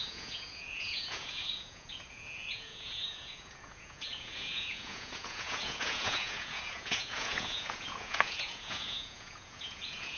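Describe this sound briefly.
Forest insects droning steadily at a high pitch.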